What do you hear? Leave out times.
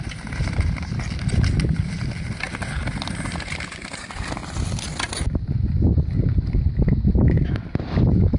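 Long-distance (Nordic) skates on clear lake ice: the blades' scraping hiss over a heavy, uneven low rumble as the skaters stride and glide along.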